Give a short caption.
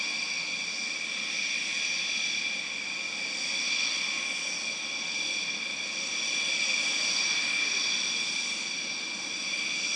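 Jet engines running with a steady high-pitched whine: several held tones over a rushing hiss, swelling and easing slightly.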